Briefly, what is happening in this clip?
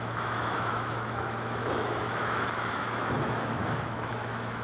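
Rinkside ice hockey sound: skates scraping the ice and a few sharp knocks of sticks or puck over a steady low hum.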